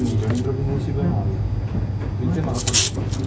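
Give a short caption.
Indistinct voices talking.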